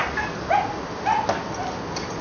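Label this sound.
dog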